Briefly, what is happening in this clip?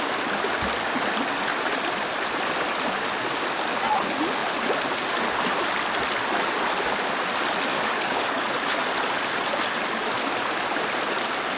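Light rustling and small splashes of leafy stems being handled at the water's edge.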